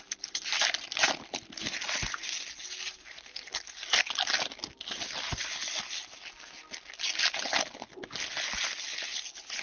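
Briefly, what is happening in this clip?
Foil hockey card pack wrappers being torn open and crumpled by hand, in repeated bursts of crinkling, with sharp clicks in between.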